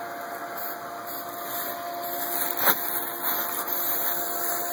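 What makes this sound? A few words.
background noise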